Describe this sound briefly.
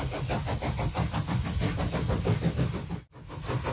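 Engine of a moving train running steadily, a continuous low rumble.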